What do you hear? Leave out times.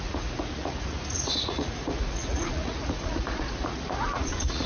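Birds calling faintly.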